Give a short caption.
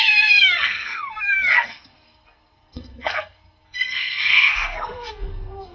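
Loud, high-pitched wailing cries in three bouts, each sliding down in pitch.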